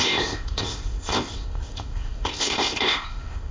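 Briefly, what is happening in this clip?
Metal tongs and a clay pot lid clinking and knocking against a clay cooking pot and a charcoal stove.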